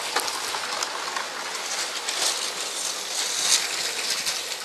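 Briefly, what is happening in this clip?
Battery-powered LEGO trains running on plastic track.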